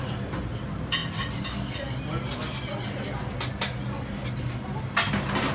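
Metal clinking and knocking as tools and parts are handled inside the top compartment of a stainless-steel commercial refrigerator, with a louder clatter about five seconds in, over a steady low hum.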